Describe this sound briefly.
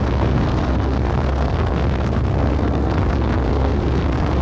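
Single-engine propeller airplane in flight: the engine and propeller run at a steady drone, mixed with heavy wind rush on the outside-mounted camera's microphone.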